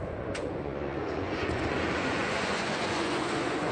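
A formation of light propeller aircraft flying low overhead. Their engines are loud and steady, growing louder over the first two seconds.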